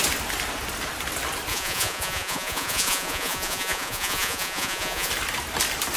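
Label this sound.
rain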